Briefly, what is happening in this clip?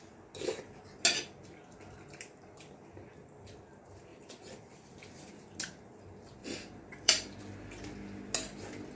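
Scattered clinks and light knocks of spoons, plates and metal bowls during a meal, irregular and spread through the whole stretch.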